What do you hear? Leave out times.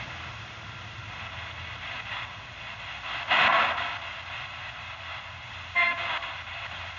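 Spirit box sweeping through radio frequencies, played through a speaker ('ghost portal').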